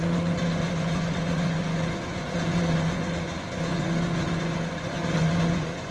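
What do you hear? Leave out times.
Braud straddle olive harvester running.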